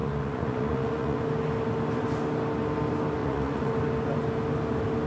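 Steady machinery noise: a low rumble with a constant hum, loud and unchanging throughout.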